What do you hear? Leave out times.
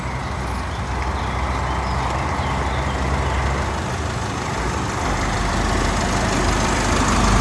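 Road traffic on a town street.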